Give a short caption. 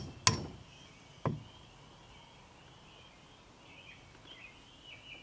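A hammer driving nails into the top of a birch log.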